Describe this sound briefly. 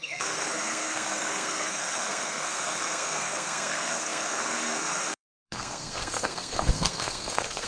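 Rainforest ambience.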